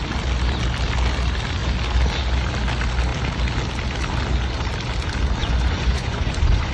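Light rain falling on pavement: a faint steady hiss with scattered small drop ticks, over a steady low rumble.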